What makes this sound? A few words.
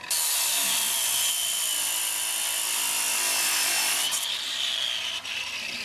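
angle grinder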